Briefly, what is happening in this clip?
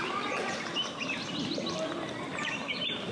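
Birds chirping in scattered short calls over an outdoor background.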